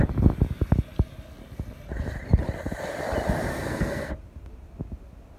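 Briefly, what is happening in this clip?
Phone microphone handling noise.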